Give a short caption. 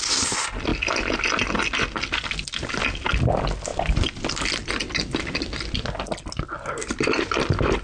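Close-miked eating of Chapagetti black bean instant noodles: a slurp as the noodles go in.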